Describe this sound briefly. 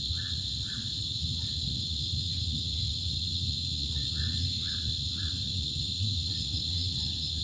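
Steady, high-pitched chorus of crickets and cicadas.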